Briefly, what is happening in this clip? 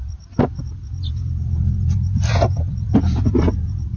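Potatoes being tossed by hand into a plastic harvest tote: about eight short, sharp knocks at irregular intervals over a low rumble, with crickets trilling faintly.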